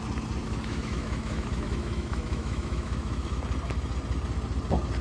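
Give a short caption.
Loaded lorry's diesel engine running steadily at low revs as the truck crawls round a hairpin bend.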